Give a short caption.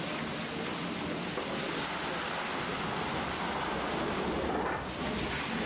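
Water pouring and splashing onto the buckets of a turning overshot water wheel: a loud, steady rush.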